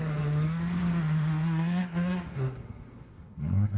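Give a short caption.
Nissan Patrol's 2.8-litre diesel engine working a four-wheel drive up a muddy slope.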